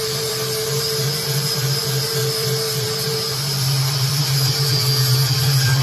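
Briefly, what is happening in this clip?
Handheld power grinder grinding metal steadily, throwing sparks, as a cut-off bracket and weld are ground down smooth.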